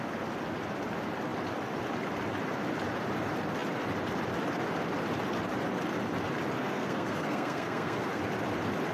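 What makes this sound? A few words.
rain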